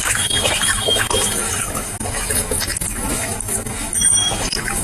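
Close-miked eating sounds: soft, irregular chewing and mouth clicks, mixed with fingers tearing meat from a whole grilled chicken.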